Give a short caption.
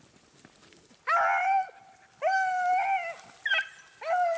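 Pack of beagles baying on a rabbit's track.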